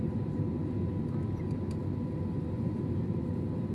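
Airbus A321-200 cabin noise on short final just before touchdown: a steady, loud roar of engines and airflow heard from inside the cabin, with a thin steady whine over it.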